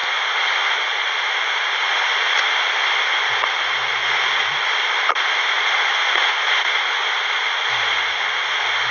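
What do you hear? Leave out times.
Sony pocket AM radio used as a spirit box, giving a steady hiss of static as its tuning moves across the AM band.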